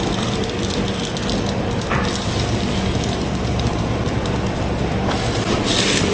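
Steady hum and hiss of a shawarma shop's cooking equipment, gas broiler and griddle, with light sizzling. A short burst of hiss comes about five and a half seconds in, as the press goes down on the wraps on the griddle.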